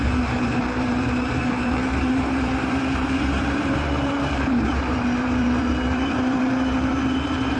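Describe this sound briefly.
Singer Chamois racing saloon's rear-mounted Hillman Imp four-cylinder engine running hard, heard from inside the cabin on track.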